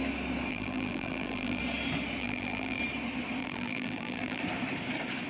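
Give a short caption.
Heavy machinery running steadily: a low rumble with a constant high-pitched whine above it and occasional light clicks and knocks.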